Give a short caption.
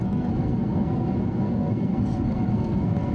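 Boeing 767's GE CF6 turbofan engines at takeoff thrust, heard from the cabin over the wing through the takeoff roll and climb-out. A steady, loud roar runs under several steady whining fan tones.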